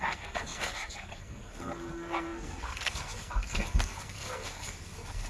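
Red-nose pit bull panting in quick, even breaths, with a brief steady pitched call about two seconds in.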